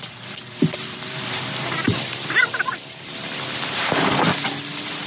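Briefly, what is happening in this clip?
Handling noise around a camping tent.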